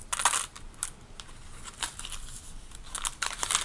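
A small plastic zip-top bag crinkling in the fingers, with small glass cane beads clicking against each other as they are handled in the palm; irregular short crackles and clicks.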